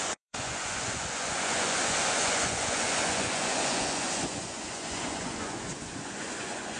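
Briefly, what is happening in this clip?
Ocean surf washing onto a sandy beach, mixed with wind buffeting the microphone, as a steady rushing noise.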